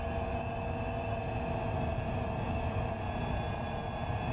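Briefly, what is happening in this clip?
Quadcopter's electric motors and propellers whining steadily in flight, heard close from the craft itself.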